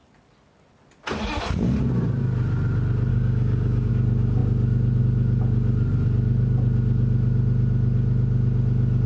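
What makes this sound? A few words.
car exhaust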